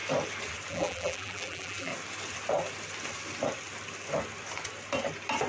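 Wooden spatula stirring and scraping wet, coarsely ground poha around a nonstick pan, with irregular soft knocks against the pan. Under it the mixture sizzles faintly and steadily as the water and ghee bubble on low heat.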